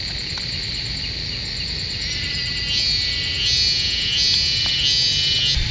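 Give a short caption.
Insect chorus.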